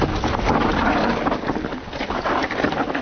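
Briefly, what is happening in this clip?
Enduro mountain bike riding down a trail: wind rumbling on the microphone under tyre noise and a steady stream of short rattling clicks and knocks from the bike.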